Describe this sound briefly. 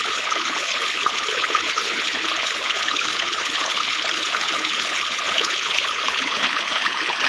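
Shallow stream water running and splashing over rocks, a steady rushing noise.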